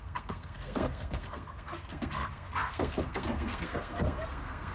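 Shar-Pei x Husky puppy panting, with a few scattered knocks and a sharper knock a little past four seconds in.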